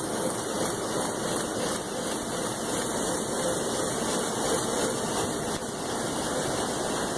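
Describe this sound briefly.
Sakurai Oliver 472 ED II four-colour sheetfed offset press running, a steady mechanical din with a hiss of air throughout.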